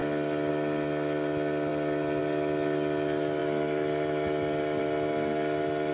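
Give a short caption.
Small motorboat engine running steadily under way.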